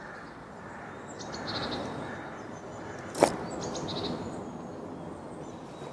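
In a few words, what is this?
birds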